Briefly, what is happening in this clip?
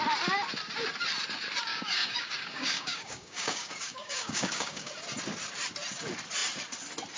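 Young children's voices squealing and babbling in short high-pitched calls, with scattered thumps as people bounce on a garden trampoline.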